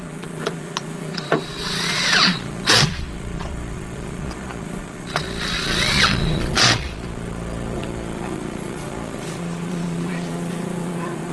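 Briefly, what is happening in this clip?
Cordless drill driving the fasteners of a light bar's roof-rail bracket, its motor running with a steady hum.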